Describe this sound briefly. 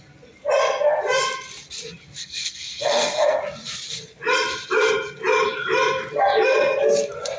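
Dogs barking in a shelter kennel.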